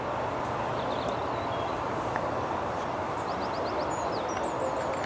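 Distant, steady rumble of an Airbus A330-200's jet engines at taxi power. Small birds chirp over it, with a quick run of chirps about three and a half seconds in and a short trill near the end.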